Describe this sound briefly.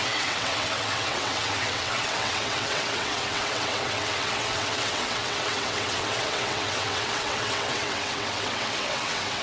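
Steady rush of running water.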